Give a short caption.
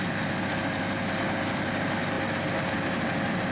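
Schlüter tractor's diesel engine running steadily during sugar beet harvesting.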